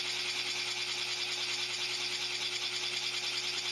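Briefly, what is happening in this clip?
Drill press running steadily as its bit cuts into a clamped wooden block: a constant motor hum under the hiss of wood being bored.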